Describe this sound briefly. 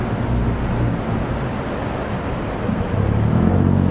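Canal passenger boat's engine running as the boat pulls in to the pier, over a steady wash of churning, splashing water.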